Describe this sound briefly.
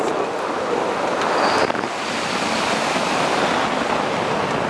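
Wind rushing over the microphone as a tandem parachute descends under canopy.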